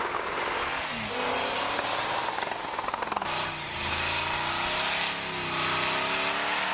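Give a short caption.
V8 engines of swapped off-road Jeeps running at high revs as they power through snow. The pitch holds high and wavers.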